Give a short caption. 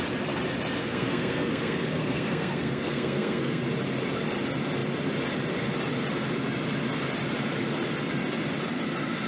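Long freight train of covered sliding-wall wagons rolling past close by: a loud, steady rumble of steel wheels on rail with wheel clatter.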